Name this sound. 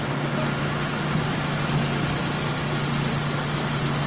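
electric train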